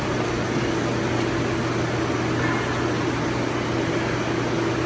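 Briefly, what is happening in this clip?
Steady mechanical hum with an even hiss, like a fan or air-handling unit running.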